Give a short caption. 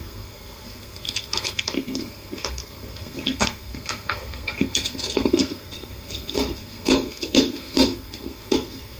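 Small screwdriver clicking and scraping on the terminal screw of a single-pole wall light switch as the phase wire is clamped under it, with light handling taps of the wire and switch.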